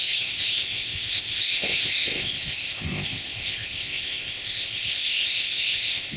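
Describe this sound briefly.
A large flock of birds calling together at a roost, a dense chatter of many short, overlapping chirps and squawks.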